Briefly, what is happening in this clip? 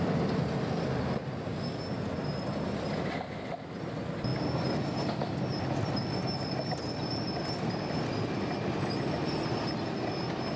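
Wirtgen W250i cold milling machine running and grinding up old asphalt: a loud, steady din of diesel engine and cutting drum, with a high whine and clanks.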